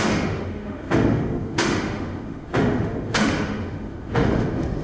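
A run of about seven sharp, heavy knocks, unevenly spaced roughly one a second, each ringing on in a large echoing workshop hall.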